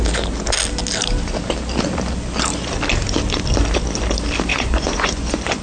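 Close-up eating sounds: a bite into a hot dog in a soft bun with lettuce, loudest about three-quarters of a second in, then chewing the mouthful, with many small wet clicks and crunches.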